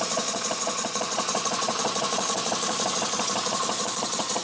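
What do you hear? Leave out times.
Jensen #50 model steam engine running fast and steady, its exhaust beating in a rapid, even rhythm with a hiss of steam. It is running as it was before its timing and governor were adjusted.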